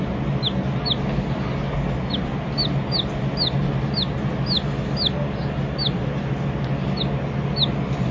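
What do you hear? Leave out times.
Japanese Bantam chick peeping.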